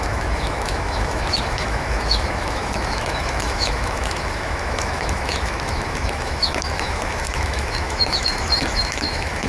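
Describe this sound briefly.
Outdoor nature ambience: small birds chirping over a steady hiss of light rain with scattered drop ticks.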